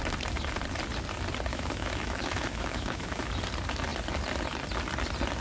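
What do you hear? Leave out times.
Steady rain falling, an even hiss dotted with many small drop ticks and a couple of sharper ones.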